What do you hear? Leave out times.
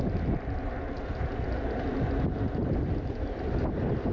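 Wind buffeting the microphone on a moving e-bike, a dense, gusty rumble.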